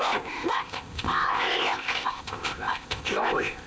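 A man's short pained cries and grunts, one after another in quick succession.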